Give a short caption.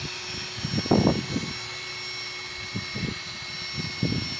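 Cordless drill running steadily with a foam polishing pad, buffing a car's plastic headlight lens, with a steady high whine. Short louder bursts come and go over it.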